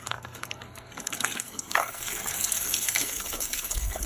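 Water trickling and gurgling in a stainless steel pot as cut plastic mushroom-kit bags are pressed down into it to soak, with light crinkling of the plastic.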